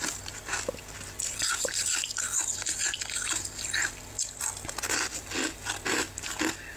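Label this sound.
frost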